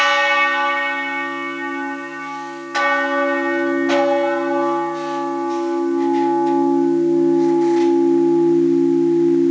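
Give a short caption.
Large bronze swinging church bell tuned to C♯4 (cis1), cast by the Fischer brothers of Trnava in 1930, tolling for a funeral.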